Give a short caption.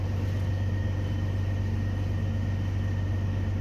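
Motorboat engine running steadily, heard from on board while cruising: a loud, even low drone with a thin steady whine above it and the hiss of water along the hull.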